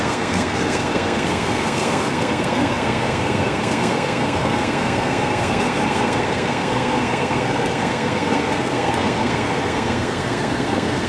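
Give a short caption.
Wet minced-meat topping scooped and dropped into a stainless steel pot, squishing and slopping, with a few sharp knocks against the metal.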